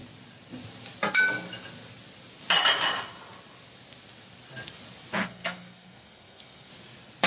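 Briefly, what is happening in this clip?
Spinach-and-paneer rolls deep-frying in hot oil in a wok, a steady sizzle, nearly done.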